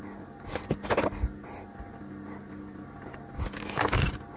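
Light workbench handling while soldering: a few soft clicks about a second in and a sharper knock about four seconds in, over a faint steady hum.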